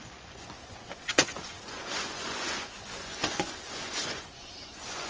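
Rustling fabric as a sleeping bag and blanket are smoothed and arranged by hand, with a few sharp clicks in between, the loudest about one and a half seconds in.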